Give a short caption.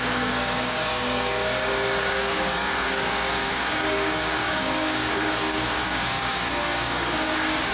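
Corded electric hair clippers running with a steady buzzing hum as they cut hair short, over a constant hiss.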